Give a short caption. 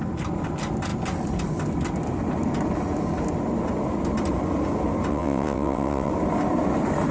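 Pickup truck driving off and running along the street, a steady rumble of engine and road noise.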